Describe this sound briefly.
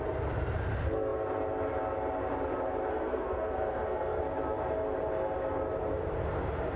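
Amtrak passenger train passing at speed.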